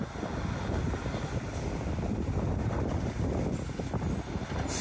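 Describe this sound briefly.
Peterbilt 520 automated side-loader garbage truck running and driving past on its diesel engine, with several sharp air-brake hisses along the way.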